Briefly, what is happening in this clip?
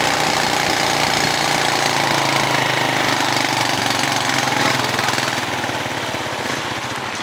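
Small motorcycle engine running under way, with wind rushing over the microphone.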